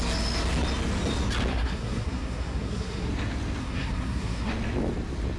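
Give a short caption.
Komatsu PC220LC crawler excavator running.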